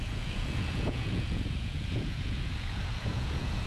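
Steady low rumble of wind and road noise on a moving microphone, as when riding a bicycle.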